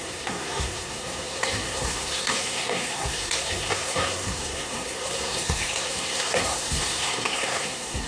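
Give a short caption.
Wooden spatula stirring and scraping onions, tomatoes, green chillies and fresh mint and coriander leaves frying in oil in an aluminium pressure cooker. A steady sizzle, with irregular sharp knocks as the spatula hits the pot.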